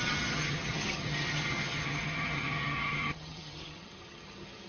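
A race car's engine running hard at speed, heard loud through the car's on-board camera. About three seconds in it cuts abruptly to a much quieter, thinner sound of the field of race cars circling the track, heard from the grandstand.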